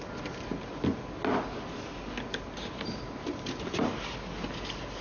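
Corrugated cardboard mailer box being folded and its flaps tucked in by hand: a few sharp knocks of cardboard, the loudest about a second in, with smaller clicks between.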